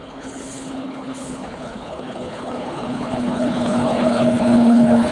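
Electric locomotive at the head of an express passenger train approaching at speed and passing close by, its hum and the rumble of wheels on rail growing steadily louder. The hum drops in pitch as the locomotive goes past near the end.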